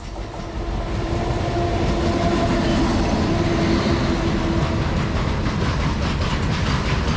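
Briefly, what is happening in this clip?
Heavily loaded freight train of open wagons rolling past close by, a loud steady noise of wheels on the rails.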